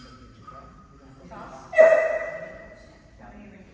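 One sudden, loud vocal call about two seconds in, pitched and held briefly, trailing off over about a second.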